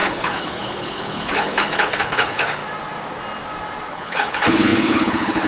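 Jawa Perak's 334 cc single-cylinder engine being started on the electric starter with the clutch pulled in. It runs quietly for about four seconds, then catches with a little throttle and settles into a louder, evenly pulsing idle through its cut-down twin exhausts.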